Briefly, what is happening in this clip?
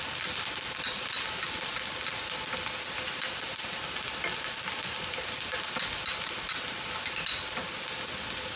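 Green tea soba noodles sizzling in sesame oil on a hot electric griddle: a steady high hiss with frequent small crackles and pops.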